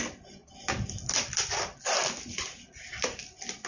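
Cardboard box and plastic wrap rustling and scraping as a boxed wall clock in its cardboard frame is slid out of its box: a run of irregular crinkles, scrapes and small knocks.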